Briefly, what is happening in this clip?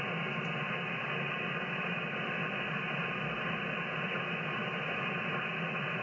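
Steady static hiss from a radio transceiver's receiver on the 11-metre band in upper sideband, with the sound cut off above about 3 kHz by the narrow filter.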